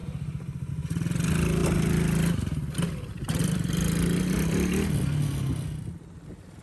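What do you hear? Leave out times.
Small gas-engine quad bikes (mini ATVs) running and revving, the engine pitch rising and falling.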